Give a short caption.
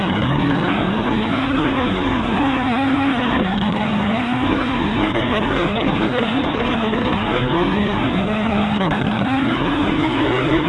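Onboard sound of a dirt-track modified race car's V8 engine, loud under a constant rush of noise.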